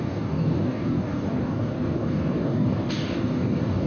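Steady engine and road noise of a moving automatic car, heard from inside the cabin. About three seconds in there is a brief hiss.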